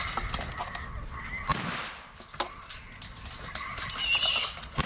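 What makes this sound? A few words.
pig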